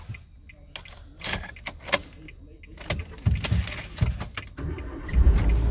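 Car keys jangling and clicking in the ignition of a Nissan Micra K12, then the engine starts about five seconds in and settles into a steady idle. The start shows that the immobiliser accepts the newly programmed key.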